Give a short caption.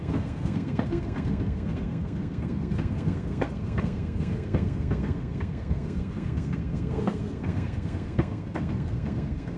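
Freight cars rolling past on steel wheels: a steady low rumble with many irregular clicks and clacks as the wheels cross rail joints.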